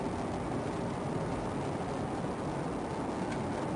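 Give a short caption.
Steady, loud rumbling noise inside an airliner's cabin on the ground just after landing, with a few faint clicks.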